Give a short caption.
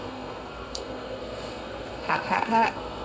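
Steady hum of an electric food steamer running.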